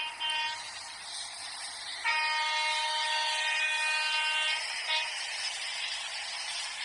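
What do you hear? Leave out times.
Indian Railways train horn sounding a series of long, steady blasts with short gaps between them.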